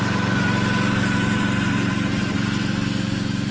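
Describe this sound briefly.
Ride-on lawn tractor engine running steadily while towing a paddock scooper over grass.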